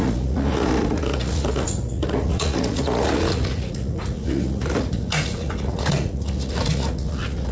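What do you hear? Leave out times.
Handling noises: scattered clicks and taps of small objects and a phone on a wooden desk, over a steady low hum.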